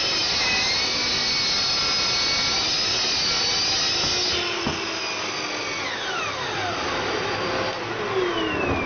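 Hitachi compound mitre saw and its dust extractor running at full speed with a steady high whine. About four and a half seconds in they are switched off and wind down with falling whines, and a clunk follows near the end.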